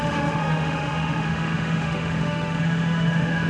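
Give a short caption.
Tractor engine running steadily, heard from inside the cab.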